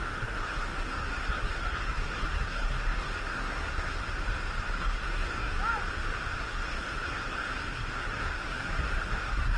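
Steady rushing of a FlowRider sheet-wave machine: a fast, thin sheet of pumped water pouring up over the ride surface and breaking into foam, with a low rumble underneath.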